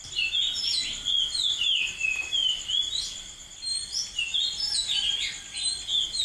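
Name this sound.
bird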